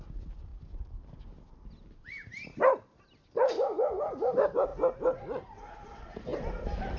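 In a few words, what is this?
dog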